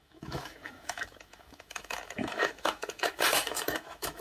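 Rustling, scraping and small clicks of dart flights and shafts being handled and pulled out of the foam insert of a darts case, with the loudest scrapes a little after three seconds in.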